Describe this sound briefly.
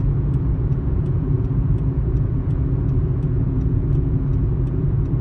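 Steady low road and engine hum heard from inside a car cruising on a highway.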